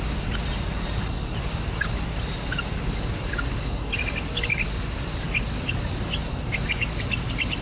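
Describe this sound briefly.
Steady high insect chirping, as of a cricket or bush-cricket.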